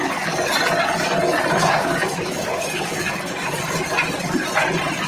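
Electric-motor-driven manure grinder running steadily while fermented goat manure is fed in: a constant hum with rattling and a few scattered clicks from the material passing through the mill.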